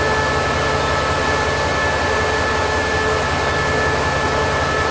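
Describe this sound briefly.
SRT CDA5B1-class diesel-electric locomotive idling at a standstill: a steady engine hum with several constant whining tones, unchanging throughout.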